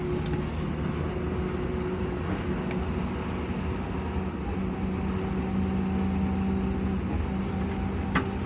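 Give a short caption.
Road vehicle's engine running steadily at speed, with a low hum and a faint, slowly drifting whine.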